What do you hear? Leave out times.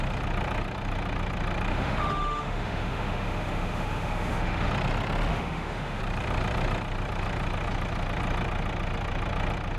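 Truck engine running steadily.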